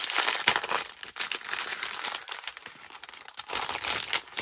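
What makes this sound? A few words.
plastic bag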